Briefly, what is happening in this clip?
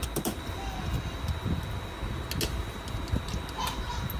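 Sharp metal clicks and taps of tweezers and small parts against an opened iPhone 7 and the bench.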